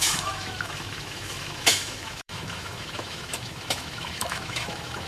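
Kitchen knife cutting and scraping into a peeled green papaya over a steel bowl of water: a few sharp cuts, the loudest just under two seconds in, with water dripping and sloshing in the bowl.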